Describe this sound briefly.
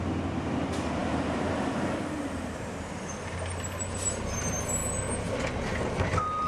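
Automated side-loader garbage truck working: the engine rumbles and revs up and down to drive the hydraulic arm as it grabs, lifts and dumps a wheeled cart, with knocks and clanks of cart and arm.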